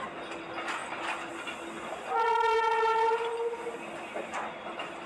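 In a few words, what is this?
train horn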